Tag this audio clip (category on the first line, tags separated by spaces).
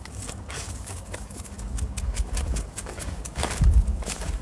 Soundscapes > Nature
birds dog nature walk